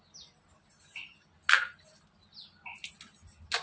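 Small live freshwater crabs handled by hand in a plastic basin of water: light splashes and clicks of shells, with a louder splash a little under two seconds in and another near the end. Short falling bird chirps come in between.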